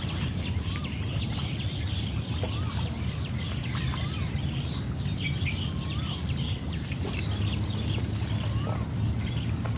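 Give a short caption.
Outdoor ambience of insects and birds: a steady high-pitched insect drone.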